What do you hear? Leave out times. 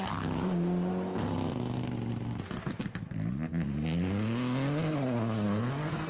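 Rally cars, Mitsubishi Lancer Evolutions among them, driven hard on a gravel stage: turbocharged engines revving high, pitch climbing and dropping again and again through gear changes and lifts, over the hiss of tyres on loose gravel. The sound changes abruptly several times as one car gives way to the next.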